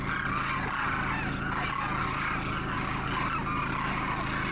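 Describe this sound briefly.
A flock of demoiselle cranes calling, many calls overlapping without a break.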